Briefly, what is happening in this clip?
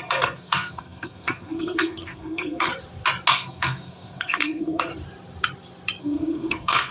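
Steel spoon clinking and scraping against a small bowl in quick irregular runs, stirring softened butter with garlic, coriander and chilli flakes into a garlic-butter spread.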